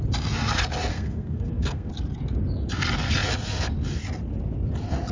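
Metal spoon scraping and scooping through soft, dry freezer frost, giving three main crunchy scraping strokes with smaller scrapes between them. A low steady rumble runs underneath.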